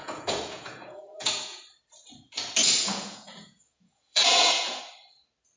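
Knocks and clatter of parts and tools being handled inside an open refrigerator compartment. It is a string of separate knocks, the loudest a sharp clack about four and a half seconds in that fades over about a second.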